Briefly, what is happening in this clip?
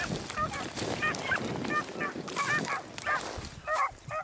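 Pack of beagles baying as they run a rabbit's track.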